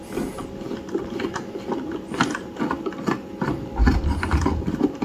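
Hand screwdriver turning a screw out of the plastic underside of a TC Helicon VoiceLive Extreme 3: faint irregular clicks and scraping of the tip in the screw head, with a low bump about four seconds in.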